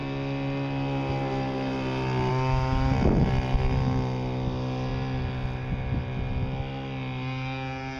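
The Echo 21 cc two-stroke engine of an RC speedboat running at speed with a steady buzzing note. It gets louder about two and a half seconds in, with a brief rush of noise, as the boat passes close, then stays steady as it runs on.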